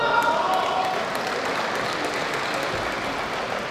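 Steady hall background noise with a brief held tone in roughly the first second, then a single sharp tick of a table tennis ball being struck near the end.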